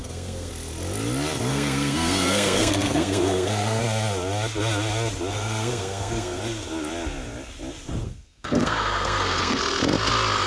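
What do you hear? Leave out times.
Enduro dirt bike engine revving, its pitch rising and falling over and over.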